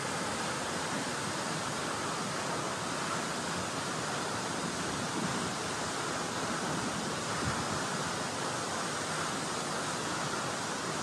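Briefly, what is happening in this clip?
Steady rush of falling water from a waterfall, an even roar with no change in level.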